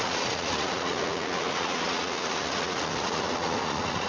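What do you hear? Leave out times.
Small lake waves breaking and washing over sand and stones at the shoreline, a steady churning hiss that swells and falls.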